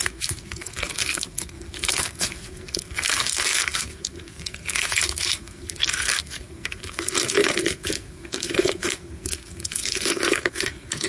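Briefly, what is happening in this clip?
Clear slime packed with water beads, squeezed and kneaded by hand.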